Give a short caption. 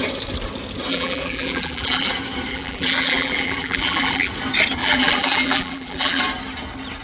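Water splashing and pattering on a motorcycle as it is washed, uneven, with a few sharper clatters.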